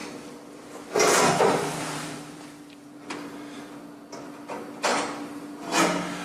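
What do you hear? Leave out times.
Chrome wire rack supports clicking and rattling against the stainless-steel oven cavity as their thumb screws are undone and they are lifted out.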